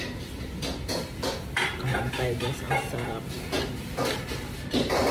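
Ramen spoon knocking and scraping against a ramen bowl as broth is scooped up, several short clinks, the loudest about one and a half seconds in and about four and a half seconds in.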